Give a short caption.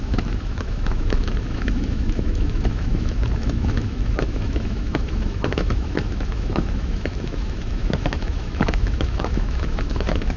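Steady rain falling, with many scattered sharp drops striking close by over a low, steady rumble.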